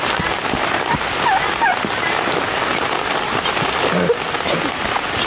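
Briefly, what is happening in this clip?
Poultry calling repeatedly over a steady hiss of rain.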